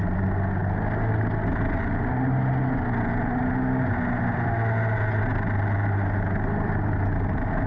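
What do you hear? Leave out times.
Honda TRX300EX quad's single-cylinder four-stroke engine running hard under race throttle, heard close up from on board.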